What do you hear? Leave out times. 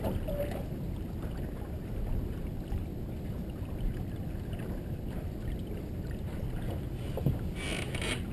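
Merit 25 sailboat under sail: a steady low rush of wind and water along the hull.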